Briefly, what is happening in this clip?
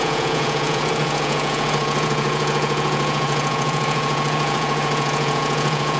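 Electric domestic sewing machine stitching a seam through bandana fabric.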